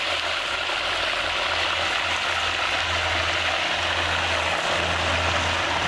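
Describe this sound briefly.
Whole marinated chickens sizzling steadily in hot ghee in a large black iron kadai, with a couple of light knocks as a metal slotted spoon turns them in the pan.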